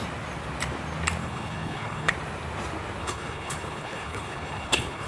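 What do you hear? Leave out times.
Eating by hand with the mouth close to the microphone: chewing with scattered sharp mouth clicks, about seven.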